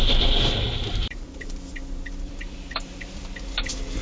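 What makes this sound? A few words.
turn signal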